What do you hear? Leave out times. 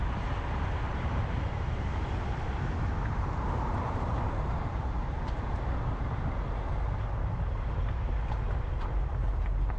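Car driving along a lane: a steady low rumble of engine and road noise with wind on the microphone.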